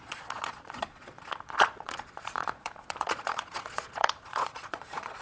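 Sheet of kami origami paper crinkling in many short, irregular crackles as one hand presses and shapes its folded pleats.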